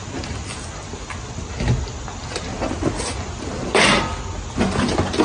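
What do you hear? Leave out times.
Handling sounds from fitting a lawn sweeper's fabric hopper bag onto its frame.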